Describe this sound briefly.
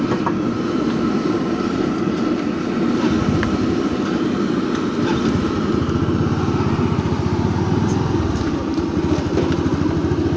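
Hot oil sizzling steadily as a batch of samosas deep-fries in a large iron kadai.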